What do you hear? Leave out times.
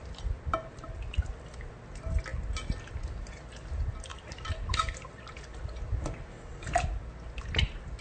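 Wet squelching, splashing and dripping as hands rub and turn a whole raw chicken in vinegar and salt water in a glass bowl. Short wet smacks come at irregular moments throughout.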